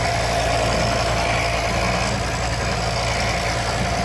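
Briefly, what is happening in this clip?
Automotive smoke leak tester's pump running steadily, pushing smoke into the engine's intake through the air box hose to find a vacuum leak.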